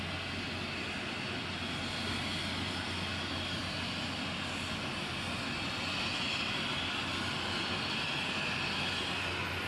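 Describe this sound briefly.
Ambulance helicopter running on the ground, a steady turbine whine over a low hum.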